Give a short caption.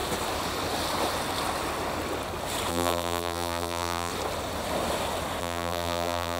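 Small waves washing onto a shingle beach.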